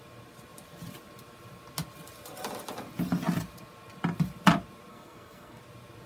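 A plastic grid mounting board holding a sphagnum moss ball is handled on a plastic storage box: a click, then rustling and scraping as it is lifted and tilted, then a few sharp plastic knocks as it is set back down, the loudest about four and a half seconds in.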